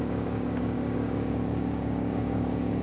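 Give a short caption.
Boat motor running steadily at constant speed, a loud, even drone.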